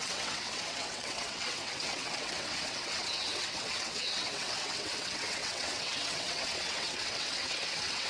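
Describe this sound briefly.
Shallow river water running and splashing around an elephant lying in it while it is scrubbed: a steady hiss of moving water.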